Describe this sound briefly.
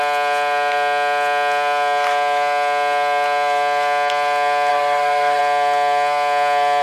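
Countertop vacuum sealer's pump running with a steady, even-pitched hum as it draws the air out of a bag of chicken legs. It labours long, straining, which the owner puts down to too much meat in one bag.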